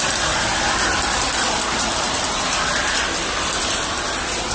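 Heavy rain falling steadily, with many drops hitting close by.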